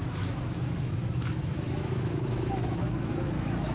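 A steady low engine-like hum with faint voices talking in the background.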